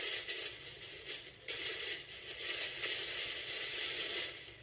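Layers of soft gift wrapping being pulled off and crumpled by hand: rustling and crinkling in irregular bursts.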